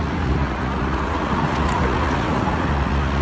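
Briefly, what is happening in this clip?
Road traffic: cars running past on the road, a steady hum of engines and tyres.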